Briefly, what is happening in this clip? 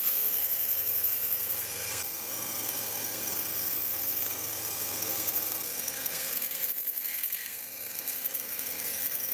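Benchtop milling machine running.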